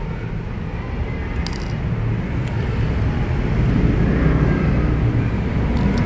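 Light metallic clicks and taps as small parts are handled inside the opened housing of a Bosch diesel injection pump: one pair about one and a half seconds in and a cluster near the end. Under them runs a steady low rumble.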